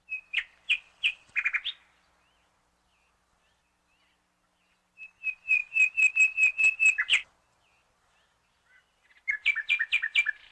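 A bird singing three short phrases of quick repeated chirps; the middle phrase is the longest, about a dozen notes in a fast run.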